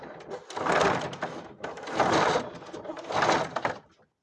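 Old wooden roller shutter moving on its roller, rattling in four surges about a second apart that stop shortly before the end. This is a test run after its broken roller straps were replaced.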